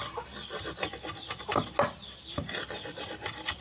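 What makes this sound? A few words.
machete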